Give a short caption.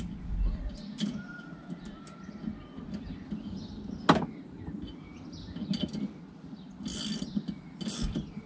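Hand tools clicking and clinking on metal as the 17mm nut holding a Saab 9-5 wiper arm to its spindle is fitted and tightened: scattered sharp metallic clicks and knocks.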